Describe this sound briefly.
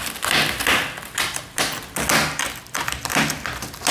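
Clear plastic stretch wrap being torn and peeled off a folding table.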